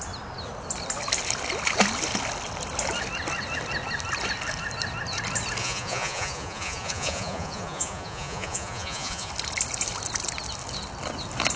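Water splashing and trickling as a hooked fish is drawn into a landing net and lifted out dripping, with a sharp knock about one and a half seconds in. A bird calls a quick run of short repeated notes in the middle.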